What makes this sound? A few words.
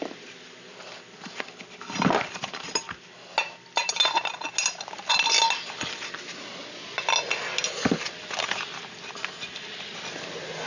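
crankshaft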